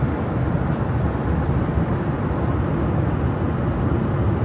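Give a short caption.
Steady rush and rumble of a Boeing 787 airliner's engines and airflow in cruise, heard inside the cabin.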